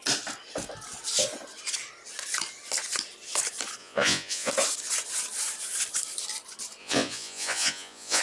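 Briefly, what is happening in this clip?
Stack of 2021 Bowman baseball trading cards being thumbed through in the hand: irregular sliding swishes and sharp snaps as each card is flicked from the front of the pile to the back.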